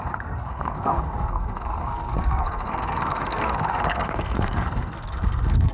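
Bicycle riding along a paved road: a steady low wind rumble on the microphone, with the bike rattling and giving scattered clicks and knocks, and a heavier thump about five and a half seconds in.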